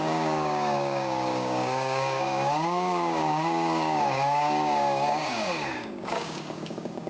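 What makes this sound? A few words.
chainsaw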